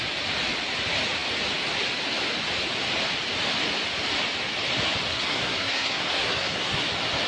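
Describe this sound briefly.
Waterfall pouring down a rock face and splashing onto the rock slab below, a loud, steady, hissing rush.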